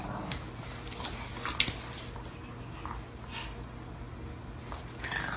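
Two dogs playing together, with their collar tags jingling in a sharp burst of clinks about a second in and a few faint clicks after.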